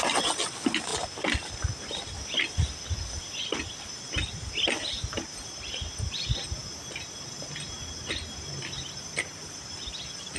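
Footsteps brushing through leafy ground plants, close at the start and thinning out to scattered rustles over the next several seconds as the walker moves away, over a steady high drone of insects.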